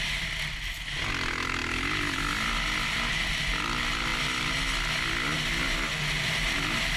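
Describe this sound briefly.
Dirt bike engine revving up and falling back again and again as it is ridden hard around a motocross track.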